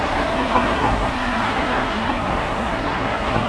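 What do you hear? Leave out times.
Street ambience of road traffic going by alongside, a steady rumble of cars.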